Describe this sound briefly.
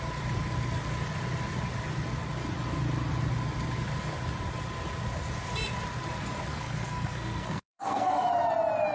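Engines of a column of patrol vehicles running.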